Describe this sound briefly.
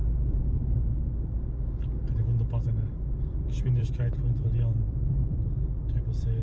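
Steady low engine and road rumble inside a car's cabin while driving at around 40–50 km/h, with scattered brief clicks over it.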